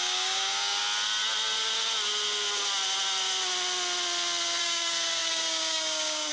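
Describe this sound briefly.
Honda CBR600RR's inline-four engine pulling hard on track, its pitch climbing and falling with the revs through the corners.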